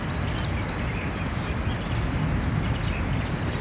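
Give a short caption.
Scaly-breasted munia giving short, high chirping calls in scattered runs, over a steady high whine and a low background rumble.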